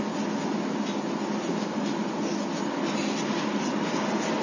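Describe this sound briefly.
Graphite sketch pencil scratching and shading on paper in many short strokes.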